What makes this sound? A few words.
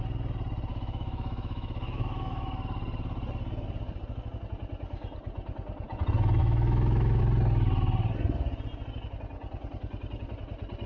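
motorcycle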